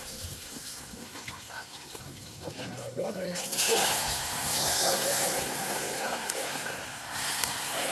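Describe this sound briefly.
Hot oil sizzling in a small frying pan over a wood fire.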